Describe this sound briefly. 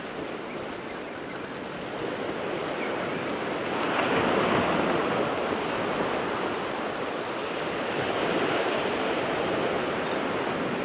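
Sea surf breaking on a beach.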